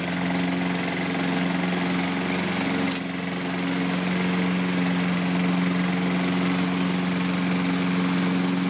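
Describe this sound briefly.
Walk-behind gasoline lawn mower engine running steadily at cutting speed while the mower is pushed across grass, its pitch wavering only slightly.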